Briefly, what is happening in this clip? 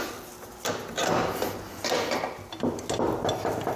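Steel dethatcher parts clinking and knocking as long bolts are pushed through spring-steel tines and onto a tine bar. The knocks come irregularly, a few of them ringing briefly.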